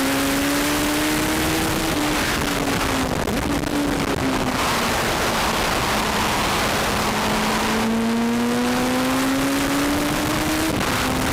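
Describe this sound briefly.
Racing sidecar outfit's engine heard on board at speed, its note climbing and falling repeatedly as the outfit accelerates and slows through the corners.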